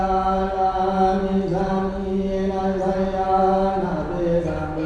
Seoul - Great Hero Hall, Seoul
Outside The Great Hero Hall, Seoul